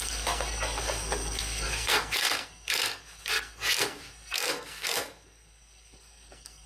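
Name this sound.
cordless driver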